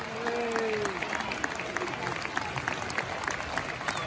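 Football stadium crowd applauding, many hands clapping at once, with a brief falling shout near the start.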